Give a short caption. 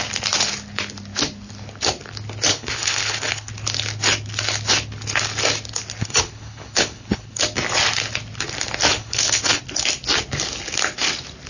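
Hands kneading and pressing glossy slime, giving a dense, irregular run of sharp wet crackles and pops.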